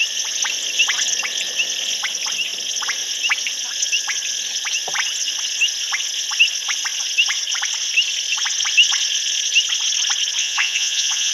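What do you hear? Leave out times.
Night chorus of frogs and insects at a waterhole: a steady high-pitched trilling.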